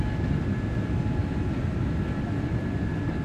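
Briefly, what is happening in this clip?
Cabin noise of a Boeing 787-8 climbing out after takeoff: a steady low roar from its General Electric GEnx engines and the rushing air.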